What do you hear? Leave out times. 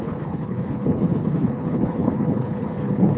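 Tractor engine working steadily under load as a New Holland tractor pulls a power harrow through ploughed ground, with a thin steady whine over the engine.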